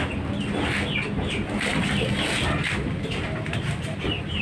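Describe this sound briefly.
Scattered light knocks and rustles.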